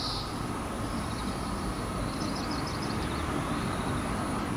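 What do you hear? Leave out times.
Outdoor ambience.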